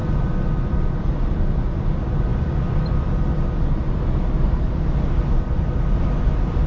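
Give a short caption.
Inside the cab of a Scania S450 truck driving along: a steady low drone of engine and road noise with a faint steady whine above it, unchanging throughout.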